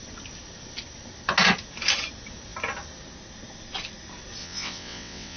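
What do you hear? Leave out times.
Kitchen knife peeling and cutting a brown onion on a wooden chopping board: irregular clicks and knocks of the blade against the board and onion, a few of them sharper and louder than the rest.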